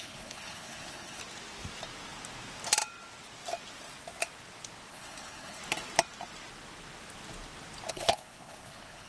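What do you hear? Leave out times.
Steady rain falling, with scattered sharp drips and taps and a few louder knocks as small camping cookware and cups are handled.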